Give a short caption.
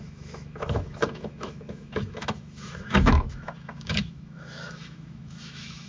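Hand work on a truck's fog light mount: a string of small irregular clicks and taps as Torx screws are worked out of the plastic housing.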